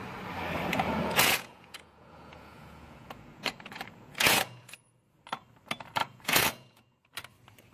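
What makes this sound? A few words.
impact wrench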